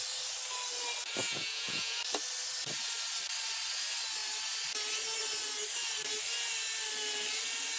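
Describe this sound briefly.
Handheld angle grinder with a sanding disc running steadily with a high motor whine, the disc hissing against the wood it is sanding.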